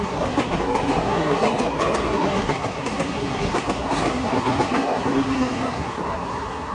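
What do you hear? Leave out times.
WDP4D diesel locomotive's horn sounding in repeated blasts.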